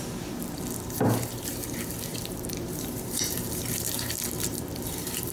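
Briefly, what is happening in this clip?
Chopsticks stirring thick sesame paste with sesame oil in a ceramic bowl.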